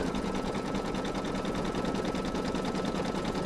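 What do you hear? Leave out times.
Computerized embroidery machine stitching a free-standing lace design, its motor running at full speed with a steady whine.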